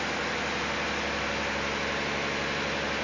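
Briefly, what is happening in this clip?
Fishing boat's inboard diesel engine running steadily and loud, heard close up inside the engine room.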